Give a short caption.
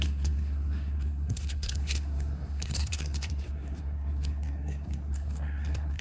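Quick, sharp scratchy clicks of a squirrel's claws gripping tree bark as it clambers on and up the trunk, over a steady low rumble.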